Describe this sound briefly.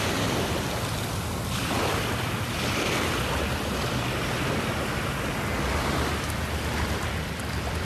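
Small Gulf waves washing gently on the shore.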